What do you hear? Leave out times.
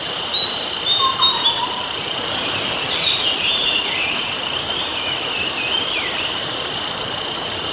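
Birdsong ambience: several birds chirping with quick falling whistles over a steady high hum.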